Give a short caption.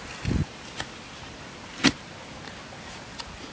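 Hand digging tool with a bamboo handle and metal blade being driven into dry red soil: a couple of dull thuds as the blade bites in, with scattered sharp clicks of the blade and loosened clods.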